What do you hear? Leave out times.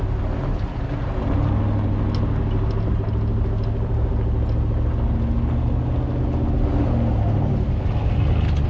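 Pickup truck driving on a gravel road: steady engine hum with road noise from the tyres. The engine pitch shifts up and down a few times.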